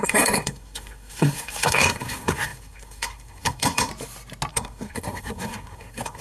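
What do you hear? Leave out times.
Clinks and clicks of a circuit board and small metal parts handled on a workbench.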